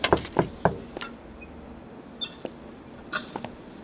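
A quick cluster of clicks and knocks as a metal thermos flask is picked up and handled. Then a few sharp footsteps on a hard floor.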